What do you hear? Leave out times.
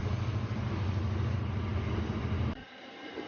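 Aurizon diesel locomotive passing at close range, its engine running with a loud, steady low hum as it hauls a wheat train of hopper wagons.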